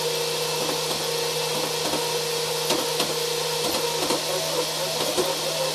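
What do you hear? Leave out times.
Emblaser blue diode laser engraver at work on a marking pass: its stepper motors whine in shifting tones as the gantry drives the laser head along the engraving path, over a steady low hum.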